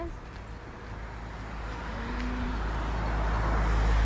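Traffic on the adjacent road: a motor vehicle approaching, its engine rumble and tyre noise growing steadily louder over the last three seconds.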